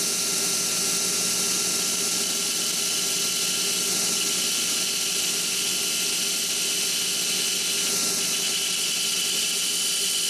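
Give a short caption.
A fixed belt sander and a cordless drill run together while a cork pad spun in the drill is trimmed round against the moving sanding belt. A steady motor whine runs under the sanding noise, and the sanding noise shifts a couple of times as the cork's contact with the belt changes.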